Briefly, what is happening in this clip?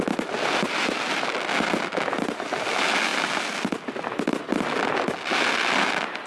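Aerial fireworks bursting in rapid succession: many sharp bangs and pops over dense crackling.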